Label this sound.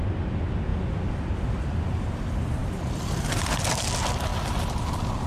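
RC car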